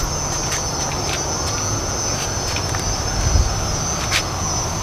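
Insects chirring in one steady, high-pitched drone, with scattered clicks and low rumbling from a handheld camera being moved about.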